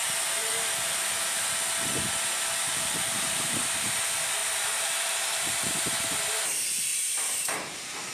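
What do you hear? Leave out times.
Stick (arc) welding on a steel pipe frame.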